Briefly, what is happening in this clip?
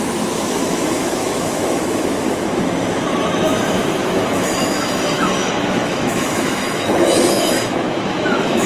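West Midlands Railway Class 323 electric multiple unit under power, its traction motors whining in a series of rising, stepped tones as it accelerates.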